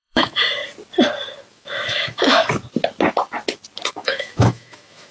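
A string of short, abrupt breathy vocal sounds and mouth noises, cough- or huff-like and some briefly voiced, from people signing. Quick clicks fall between them, thickest around the middle.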